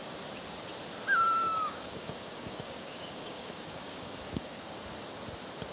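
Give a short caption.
Hillside forest ambience: a steady, high insect drone.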